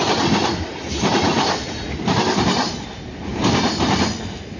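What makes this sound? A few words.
freight train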